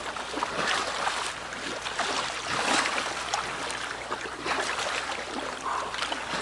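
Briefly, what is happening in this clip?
Water lapping and splashing as a fishing kayak is paddled across calm water.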